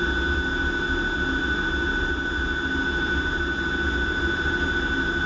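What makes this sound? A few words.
jet engine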